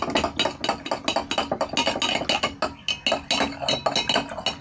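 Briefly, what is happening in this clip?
Glass stirring rod clinking against the inside of a glass beaker as a hydrochloric acid solution is stirred to mix in added concentrated acid.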